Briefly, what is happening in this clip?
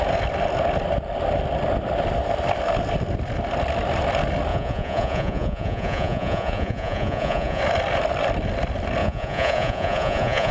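Steady wind rush and road noise from a moving bicycle, heard on a camera mounted on the bike, with a constant mid-pitched hum.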